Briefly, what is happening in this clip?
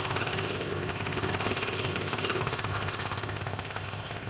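Diesel engine of a homemade boat tractor running steadily under load as the tractor works through deep paddy mud, its loudness rising and falling a little.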